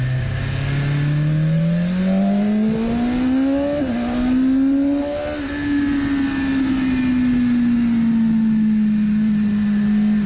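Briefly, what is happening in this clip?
BMW S1000RR's inline-four engine under way, heard from on the bike.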